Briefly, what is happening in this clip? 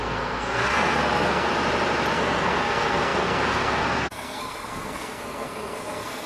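Car engine running through a freshly fitted sport exhaust, giving a steady exhaust note. The engine speed steps up and down a few times.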